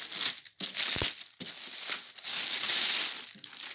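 Clear plastic wrapping crinkling and rustling as a wireless microphone receiver in its bag is pulled out of a foam-lined case, with one dull knock about a second in.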